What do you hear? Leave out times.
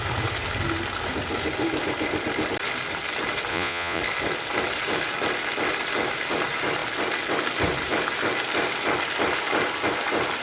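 Chicken adobo pieces frying in oil in a stainless steel pot, a steady sizzle and crackle while they are turned with slotted metal tongs. There are a few sharp clacks.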